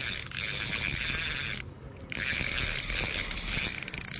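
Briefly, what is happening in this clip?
Spinning reel being cranked.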